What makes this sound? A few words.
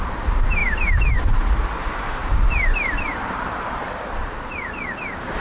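road traffic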